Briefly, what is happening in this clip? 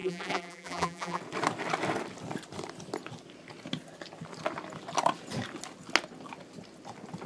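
Two dogs, a Doberman pinscher and an American Staffordshire terrier, eating dry kibble from one bowl: a steady, irregular run of crunches and clicks from chewing and from muzzles in the food.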